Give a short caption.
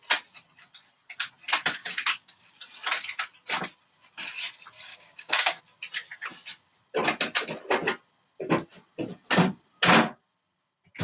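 Household objects being handled and moved about, an irregular run of clinks, knocks and clatters like dishes being shifted.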